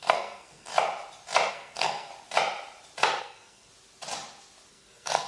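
Chef's knife chopping an onion on a wooden cutting board: about eight sharp chops, coming roughly every half second and then more slowly near the end.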